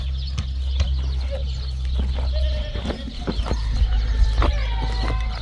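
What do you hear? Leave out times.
Livestock bleating a few times, with footsteps crunching on a gravel and rubble path and a steady low wind rumble on the microphone.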